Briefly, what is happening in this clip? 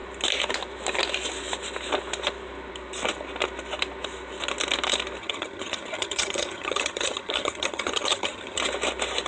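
Plastic poly mailers crinkling as they are handled and cut open with scissors.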